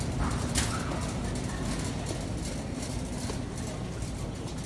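Shopping cart rolling over a concrete warehouse-store floor: a steady low rumble with a few light rattles and clicks.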